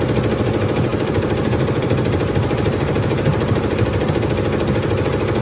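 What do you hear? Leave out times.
Multi-needle computerized embroidery machine running steadily at speed, its needle stitching rapidly through the hooped T-shirt fabric with a constant mechanical chatter.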